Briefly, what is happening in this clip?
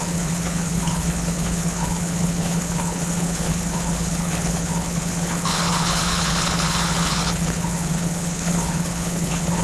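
Operating-room background.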